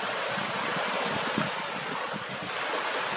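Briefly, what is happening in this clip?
Wind buffeting the microphone over water lapping at a reservoir shore, a steady rush with irregular low gusts.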